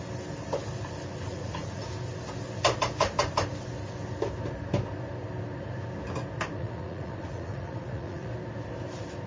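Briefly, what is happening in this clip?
Metal spatula scraping and tapping against a wok while stir-frying.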